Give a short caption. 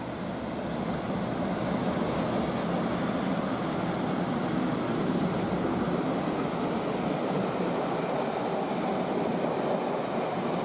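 Two Class 37 diesel locomotives.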